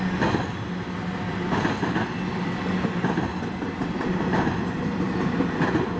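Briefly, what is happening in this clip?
Empty BNSF spine-car intermodal train rolling past at trackside: a steady rumble of steel wheels on rail, with repeated clacks as the wheel trucks go by.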